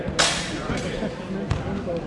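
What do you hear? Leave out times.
Steel HEMA training swords clashing and striking during a bout: a few sharp cracks.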